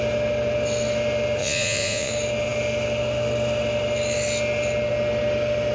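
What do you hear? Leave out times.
Tool post grinder running with a steady motor whine and hum while its small wheel sharpens the teeth of a horizontal milling cutter.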